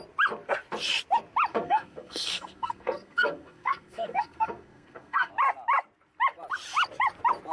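Belgian Malinois giving rapid, high-pitched barks and yelps, several a second, as it leaps at its handler in excited bite play. There is a brief break about two-thirds of the way through.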